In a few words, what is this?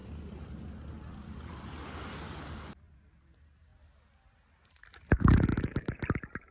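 wind and waves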